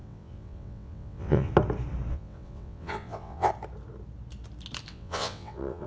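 Handling noise while minced garlic is spooned into a plastic oven bag: a short crinkling rustle of the bag, then several sharp clicks and knocks.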